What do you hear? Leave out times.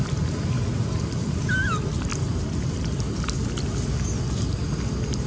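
Baby macaques crowding a hand for food.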